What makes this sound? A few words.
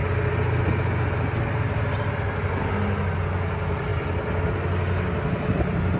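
wheel loader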